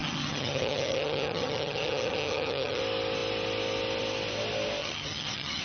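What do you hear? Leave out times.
Indexable-insert milling cutter taking passes through steel in a vertical mill.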